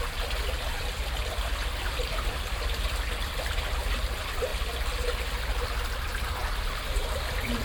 refrath, stadtpark, holzbrücke - refrath, stadtpark, unter holzbrücke
morgens an kleinem bach unter holzbrücke, das gluckern und plätschern des wassers ein fussgänger überquert die brücke
soundmap nrw - social ambiences - sound in public spaces - in & outdoor nearfield recordings